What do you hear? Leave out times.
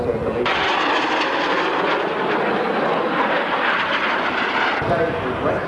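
BAE Hawk T1 jet trainers flying past in formation, their jet engines making a loud roar that swells and eases several times.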